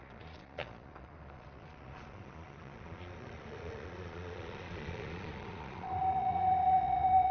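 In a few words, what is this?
beep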